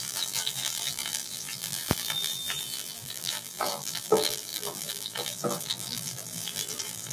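Garlic cloves frying in hot oil in a pan: a steady sizzle with scattered small crackles and pops.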